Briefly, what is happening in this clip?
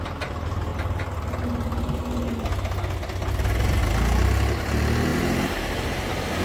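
Swaraj 834 XM tractor's three-cylinder diesel engine running as it tows a loaded soil trolley over soft ground, the revs rising and falling.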